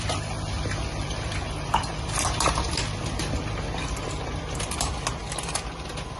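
Potato wedges dropped by hand into a stainless steel pot of boiling water for parboiling: a scatter of small splashes and knocks, the loudest a quick cluster about two seconds in.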